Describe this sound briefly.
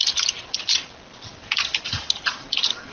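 Computer keyboard being typed on: short, irregular runs of key clicks with brief pauses between them.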